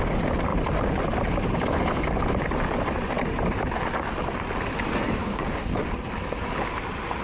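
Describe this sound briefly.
Mountain bike riding down a trail. Wind rushes over the microphone along with the rolling noise of the bike, and a few sharp knocks come from bumps.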